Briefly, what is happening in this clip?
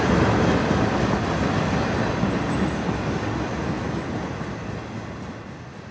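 Freight train running past, its steady rail rumble fading as it moves away.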